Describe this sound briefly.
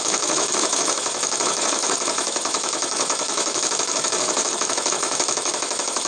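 Homemade series-wound electric motor of nails, magnet wire and brass sheet spinning at speed in a glass-tube bearing.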